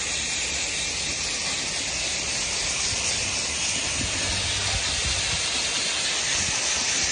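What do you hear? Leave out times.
Garden hose spray nozzle jetting water through the dirt-caked condenser coil fins of an outdoor AC unit, rinsing from the inside out.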